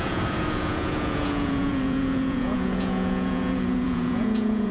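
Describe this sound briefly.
Two Kawasaki inline-four sport bikes running side by side: a Z900 with a loud aftermarket exhaust and a ZX6R 636. Their engine notes rise and fall together as they accelerate and ease off.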